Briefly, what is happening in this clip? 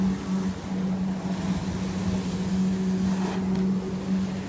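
A marine engine runs at a steady high pitch over the rush of water and wind on the microphone.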